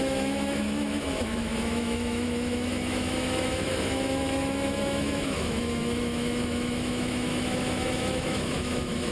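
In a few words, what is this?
car engine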